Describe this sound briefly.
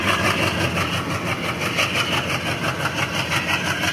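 WDP-3A diesel locomotive's ALCO engine throttling up as the train pulls away from the platform.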